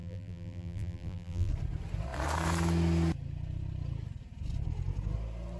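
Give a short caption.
A car tyre rolls over and crushes a series of objects on asphalt, including a drink can and a stack of rice cakes. The car's engine runs low and rises and falls in pitch. A handful of short, sharp crunches and cracks stand out over it.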